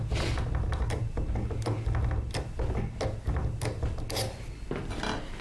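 Key blank turned in a tube handle being wiggled and twisted in an ASEC euro profile cylinder lock for impressioning: irregular metallic ticks and short scrapes as the pins bind and mark the blank.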